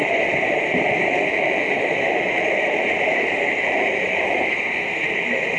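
Steady background noise of a busy exhibition hall, an even hiss with a low, muddled rumble beneath it, and a single short knock about half a second in.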